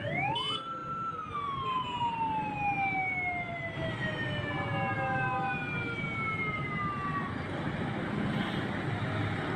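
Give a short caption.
Congested road traffic of cars, motorcycles, auto-rickshaws and trucks.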